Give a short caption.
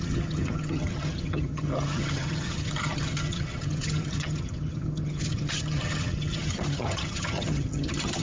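A nylon gill net being hauled by hand over the side of a small outrigger boat: scattered short clicks, rustles and knocks of mesh, floats and hands against the hull, over a steady low rumble.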